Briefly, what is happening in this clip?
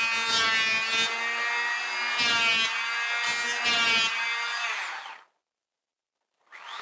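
Cordless circular saw cutting through plywood: a motor whine over the rasp of the blade in the wood.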